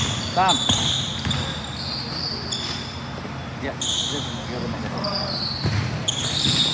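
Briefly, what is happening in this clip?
Indistinct voices echoing in a large gym, with a basketball bouncing now and then on the hardwood court and occasional short high squeaks like sneakers on the floor, over a steady low hum.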